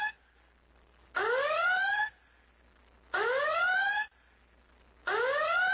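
Emergency alarm sounding in whoops: a rising tone, each about a second long, repeating every two seconds, four times.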